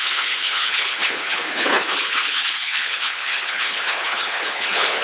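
Freight cars of a manifest train rolling past: steel wheels on the rails give a steady hiss with scattered clicks.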